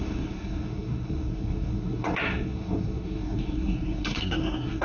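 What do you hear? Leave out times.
Billiard shot.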